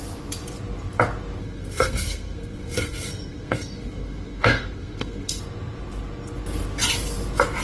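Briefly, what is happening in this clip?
Kitchen knife knocking and scraping on a bamboo cutting board as boiled pork is cut into small cubes and pushed off the board into a pan.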